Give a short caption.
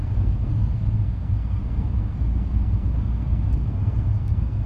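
Steady low rumble of a moving vehicle heard from inside its cabin: engine and tyres on the road.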